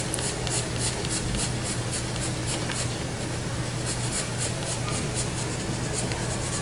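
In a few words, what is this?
colored pencil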